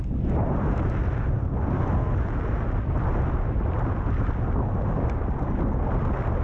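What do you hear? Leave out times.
Loud, steady wind rushing over the camera microphone during a fast downhill bicycle ride in wind and rain, with tyre hiss on the wet asphalt mixed in.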